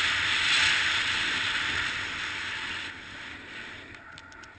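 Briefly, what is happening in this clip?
Skis sliding and scraping over packed snow, with wind rushing past the microphone on a downhill run.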